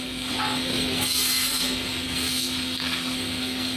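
CNC timber cross-cut saw running with a steady hum, while wooden boards are knocked and slid on its steel table. A short, loud hissing burst comes about a second in and a weaker one a second later.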